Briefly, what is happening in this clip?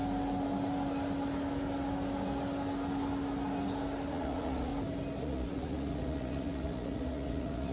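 Induction melting furnace running under load while metal melts in its crucible: a steady electrical hum with a few fainter higher tones above it.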